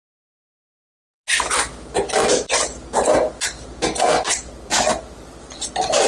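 Plastic lids being set on and pressed down onto round Anchor Hocking glass food-storage containers: a run of short clacks and rubbing scrapes, about eight in five seconds, starting about one and a half seconds in.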